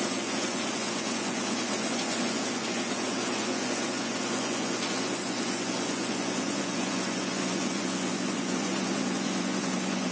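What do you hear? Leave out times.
Steady drone of a state transport bus's diesel engine and road noise, heard from inside the cabin while it cruises on the highway. A faint high-pitched whine sits above the drone.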